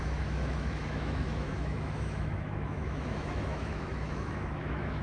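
Steady airport apron noise: a constant low hum and rushing noise of ground machinery, with a faint high whine that fades in and out.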